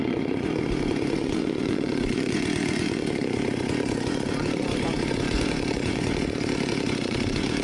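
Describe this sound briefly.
Stihl MS 382 two-stroke chainsaw running at full throttle while cutting into a tree trunk.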